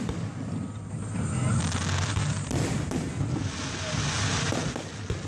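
Aerial fireworks shells bursting overhead: a series of sharp bangs, the loudest about two and a half seconds in, with a crackling hiss from the bursts around four seconds in.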